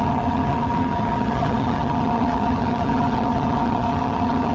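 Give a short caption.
Steady electrical hum of a Yokohama Municipal Subway 3000A train standing at a station, a few fixed tones that hold pitch without rising or falling.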